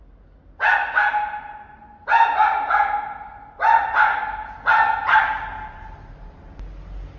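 One dog barking fiercely in short runs of two or three quick barks, four runs in all starting about half a second in. It is the barking of a dog newly moved into the flat, which its owner puts down to the dog not yet being used to its new home.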